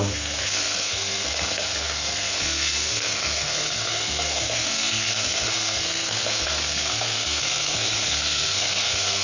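Beef cubes sizzling steadily in hot oil in a pot as more pieces are dropped in to sear. They were salted and peppered just before going in, which helps them brown.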